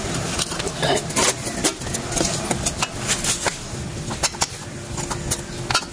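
Irregular metal clinks and taps from handling drum-brake shoes, springs and adjuster on a Mitsubishi L300's rear brake backing plate, over a steady background hum.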